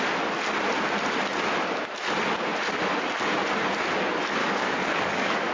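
Large crowd clapping: a dense, steady patter of many hands, briefly dipping about one and a half seconds in and again near the end.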